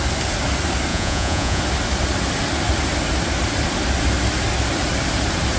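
Dog Slaughter Falls, a creek waterfall, rushing with a steady, even roar of falling water.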